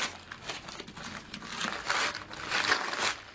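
Gift wrapping paper being torn and crumpled by hand as a present is unwrapped, in irregular bursts of crinkling and rustling.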